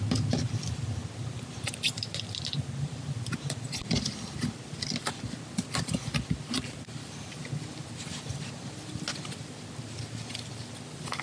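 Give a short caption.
Cloud cream slime being squeezed and pressed by hand, giving quiet, irregular clicks and small air pops.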